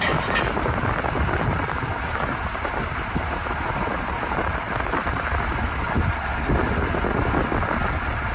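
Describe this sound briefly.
The International 4700 truck's 5.9-litre six-cylinder diesel engine running steadily.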